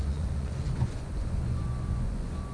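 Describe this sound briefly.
A heavy vehicle's engine rumbling.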